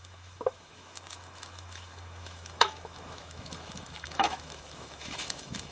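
Wood fire flaring up on lighter fluid, crackling, with a few sharp pops.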